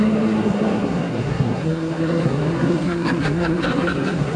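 Lada Priora's 16-valve VAZ four-cylinder engine running at steady revs, heard from inside the cabin; its pitch drops about two seconds in and then holds lower as the car eases off.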